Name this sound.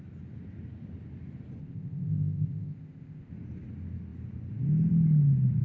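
road traffic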